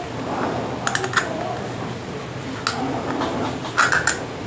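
Small sharp metal clicks as a screwdriver works the worm-drive screw of a stainless hose clamp on a silicone hose coupler: a few quick clicks about a second in, a single one near three seconds, and a louder cluster around four seconds.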